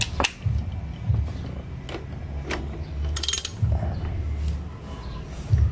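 Ratchet wrench with a 14 mm socket clicking and knocking as it is fitted onto a motorcycle front brake caliper's mounting bolt, with a short run of rapid ratchet clicks about halfway through.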